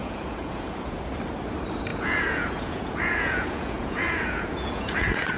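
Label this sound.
bird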